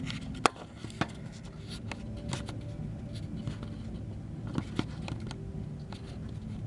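Handling noise as the camera is set down on a workbench and things are moved about: scattered light clicks and knocks, the sharpest about half a second in, over a steady low room hum.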